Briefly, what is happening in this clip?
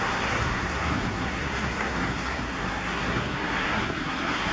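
City bus driving past, its engine and tyre noise mixed with wind buffeting the microphone in a steady rush.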